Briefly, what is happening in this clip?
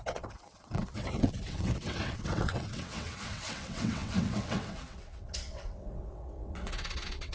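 Small brush scrubbing liquid rust treatment onto a car's bare steel rear panel: faint, irregular scratchy strokes.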